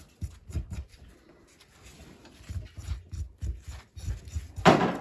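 A knife scraping the spines off a cactus: a run of short, irregular scraping strokes, with one louder, longer scrape about four and a half seconds in.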